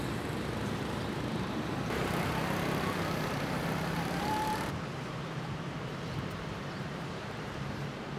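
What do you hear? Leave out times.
Street traffic ambience: cars and other vehicles running and passing on city roads, a steady hum that changes abruptly several times as the shots cut.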